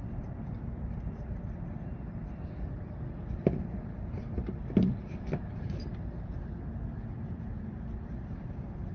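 A few light clicks and knocks of small knife parts being handled and set down, a cluster of them about four to six seconds in and another near ten seconds, over a steady low background hum.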